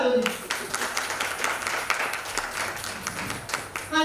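An audience clapping: a round of applause of about three seconds that begins about half a second in and thins out near the end.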